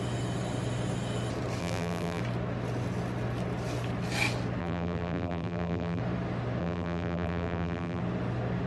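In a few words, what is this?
whipped cream can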